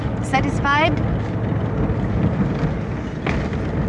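Steady engine and road noise of a convertible car driving along, open to the air. About a second in, a short falling vocal sound from one of the occupants.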